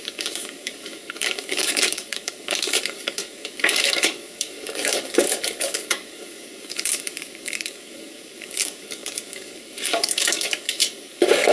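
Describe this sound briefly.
Plastic bags crinkling and cardboard rustling as a small accessory box is opened and bagged cables and a power adapter are lifted out and handled.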